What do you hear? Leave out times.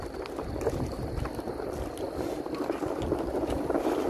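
Outdoor rumble and rustle on a handheld phone microphone.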